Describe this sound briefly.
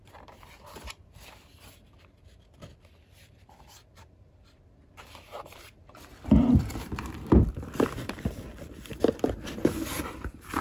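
Hands handling packaging and paper manuals.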